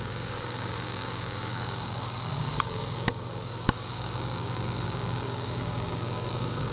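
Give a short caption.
Small battery-powered vibrating bug toy buzzing steadily as it crawls across a mat, with a few sharp taps now and then.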